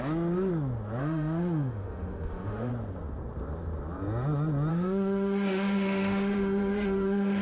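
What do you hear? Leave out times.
Rotax Max 125 cc two-stroke kart engine heard onboard at full throttle, holding a steady high pitch on the straights.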